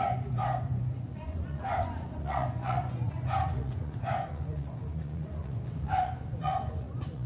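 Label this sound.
dog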